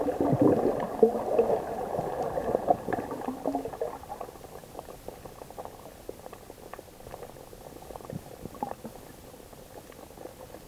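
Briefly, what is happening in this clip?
Muffled underwater sound of moving water picked up by an action camera sealed in its waterproof housing.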